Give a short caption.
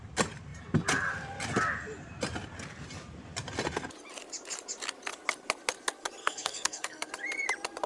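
A metal hoe chopping and scraping into dry red soil.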